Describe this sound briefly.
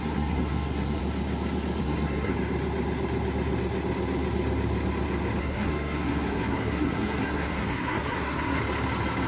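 Narrow-gauge diesel locomotive's engine running steadily as it moves slowly up, growing a little louder as it comes close.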